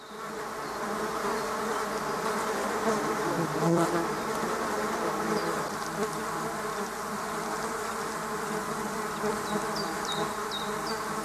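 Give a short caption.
Flies buzzing steadily around the microphone.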